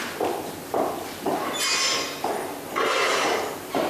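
Footsteps at a walking pace, about two a second, with two short hissing rustles near the middle.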